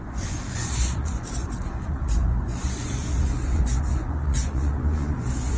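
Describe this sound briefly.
Copic alcohol marker strokes rubbing across Bristol paper: a series of short, irregular swishes over a low rumble. The marker is running a little dry.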